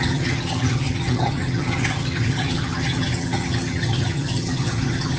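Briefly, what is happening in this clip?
Fish tank water bubbling and trickling steadily over a steady low hum from the tank's pump.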